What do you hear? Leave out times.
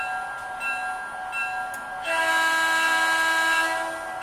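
MTH 408E model electric locomotive's Proto-Sound 3 sound system.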